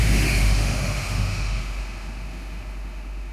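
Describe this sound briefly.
A vehicle passing close by.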